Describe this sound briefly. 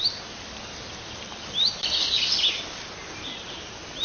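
Outdoor ambience of small birds chirping.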